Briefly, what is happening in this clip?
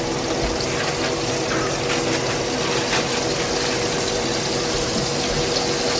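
Meat frying in oil in a pan on a gas stove, a steady sizzle over the steady hum of a kitchen range hood fan.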